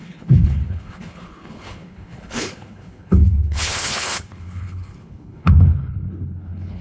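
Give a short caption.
A shop towel wiping and rubbing the bare metal mating surface of an engine's cylinder head, cleaning it with brake cleaner.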